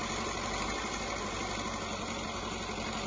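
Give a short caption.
Engine of a front-end loader running steadily.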